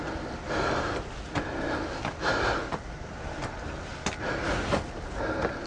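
Footsteps on stone stairs with the hard breathing of someone climbing, a breath every couple of seconds.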